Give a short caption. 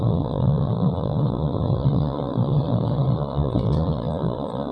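Steady low rumble of a car driving, heard from inside the cabin: engine and road noise, with a faint steady high hiss.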